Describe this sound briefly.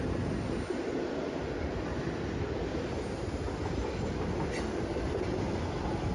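Double-stack intermodal container train rolling past, a steady rumble and clatter of its wheels on the rails.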